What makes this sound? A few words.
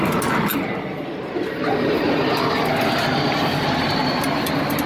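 door latch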